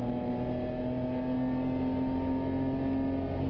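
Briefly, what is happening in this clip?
BMW E30 race car's engine heard from inside the cabin, pulling hard with its note rising steadily.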